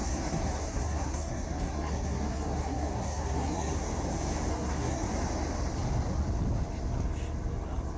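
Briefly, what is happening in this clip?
Steady, loud rush of seaside wind on the microphone, with a constant deep rumble and sea noise beneath.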